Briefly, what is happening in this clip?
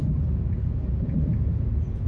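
Steady low rumble heard inside an ES2G Lastochka electric train as it runs along the track.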